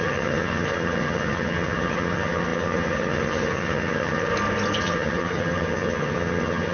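Potter's wheel running with a steady hum while wet, water-lubricated clay swishes under the potter's hands as he pushes down into its centre to open it out. A few faint wet clicks come about four and a half seconds in.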